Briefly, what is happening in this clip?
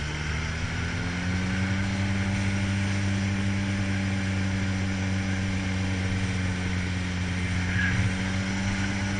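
Motor vehicle engine running under way.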